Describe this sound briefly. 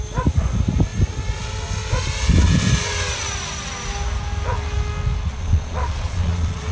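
Blade Fusion 360 electric RC helicopter in flight overhead: a steady high whine from its motor and rotor, swelling and fading several times as it moves around the sky. Gusts of wind rumble on the microphone.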